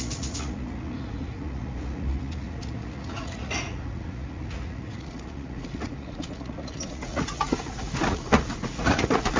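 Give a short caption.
Metal spoon scraping the dry, fibrous flesh out of a halved tabon-tabon fruit, in bursts of quick rasping strokes.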